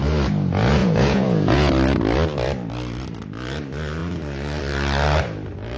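Enduro dirt bike engine revving, its pitch rising and falling again and again under the throttle, dropping lower and quieter about five seconds in.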